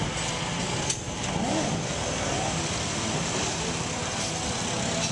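Small motorbike engine running steadily with wind and road noise while riding slowly through street traffic, with one brief sharp click about a second in.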